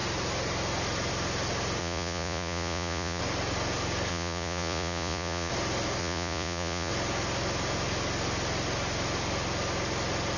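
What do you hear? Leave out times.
Small gasoline–LPG combo engine running steadily, driving a mini paddy (rice) huller, with the continuous hiss and rattle of grain passing through the huller.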